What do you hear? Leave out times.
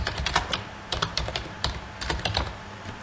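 Computer keyboard keys tapped faintly.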